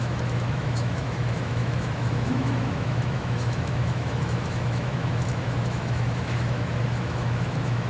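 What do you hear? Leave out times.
Barbed felting needle in a wooden handle stabbing repeatedly into core wool, faint scratchy pokes at an irregular pace, over a steady low hum.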